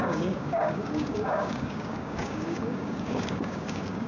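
Low voices encouraging a dog, then a few light knocks from an agility seesaw (teeter) as the dog is walked along it, about three seconds in.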